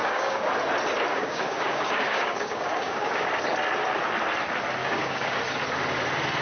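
Knife blade scraping scales off a large garfish on a wooden block: a fast, continuous run of rasping scrapes.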